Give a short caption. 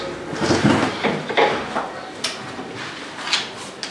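Knocks and clatter of a particleboard shoe cabinet being handled and tipped onto its side, its flip-down compartments shifting.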